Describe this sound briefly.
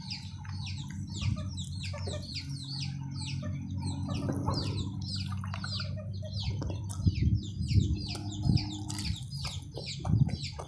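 Chickens clucking and peeping in quick, repeated short falling calls.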